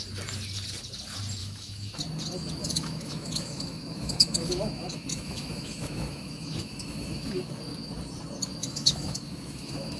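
Steady high insect trill, with scattered short chirps and clicks from a flock of common waxbills landing and feeding on grain. A low drone comes in about one and a half seconds in.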